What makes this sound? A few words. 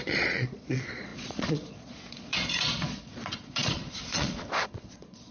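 pet gate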